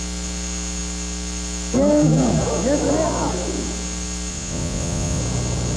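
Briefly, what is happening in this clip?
Loud, steady electrical mains hum with a stack of evenly spaced overtones.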